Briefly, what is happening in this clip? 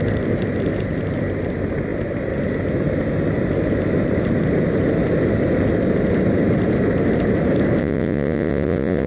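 Wind rushing over an onboard camera's microphone, with the tyre and road rumble of a vehicle moving at speed on asphalt.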